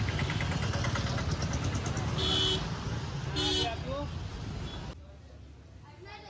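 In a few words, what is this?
road traffic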